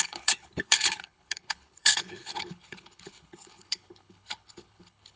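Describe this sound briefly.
Metal clutch plates clinking and rattling as they are stacked by hand into a TH350 transmission's clutch drum.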